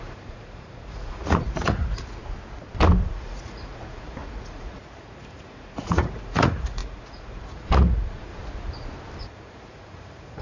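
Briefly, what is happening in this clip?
Car door being opened and shut again and again.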